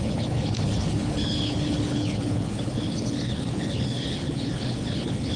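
Small birds chirping, many short high calls one after another, over a steady low outdoor rumble.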